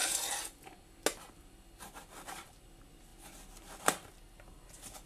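Diced bell pepper slid and scraped off a cutting board into a bowl with a brief rustle at the start, then a knife slicing a tomato on the board, the blade knocking sharply on the board a couple of times, loudest about four seconds in.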